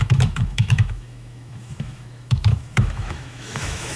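Computer keyboard typing: a quick run of keystrokes for about a second, a pause, then a few more keystrokes about two and a half to three seconds in as a shell command is finished and entered.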